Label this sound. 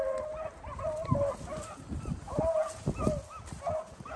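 beagle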